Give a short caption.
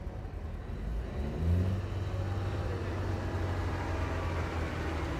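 Custom diesel semi trucks driving slowly past one after another, their engines giving a steady deep rumble.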